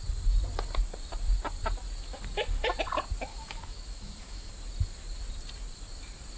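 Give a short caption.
Hens clucking.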